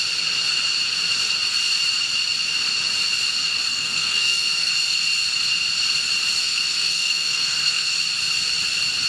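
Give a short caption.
F-15C Eagle's twin Pratt & Whitney F100 turbofans at taxi power: a steady, high-pitched jet whine over a rushing hiss.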